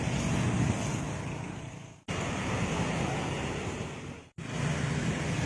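Wind rushing over the microphone with road and traffic noise, as it moves along a street. The sound fades and cuts off abruptly twice, about two and four and a half seconds in.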